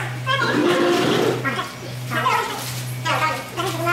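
Several people talking indistinctly over a steady low hum; the loudest voice comes about a second in.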